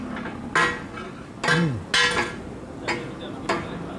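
Metal spatulas clanging against a steel tawa griddle, takatak-style chopping: about five sharp, ringing metal strikes at uneven intervals.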